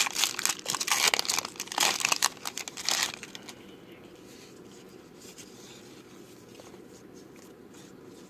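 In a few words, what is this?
card pack wrapper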